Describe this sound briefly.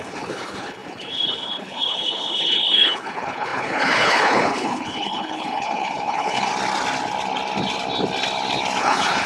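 Small engines running steadily while riding along a road: the engine-fitted bicycle and the motorcycle filming it, with wind and road rush.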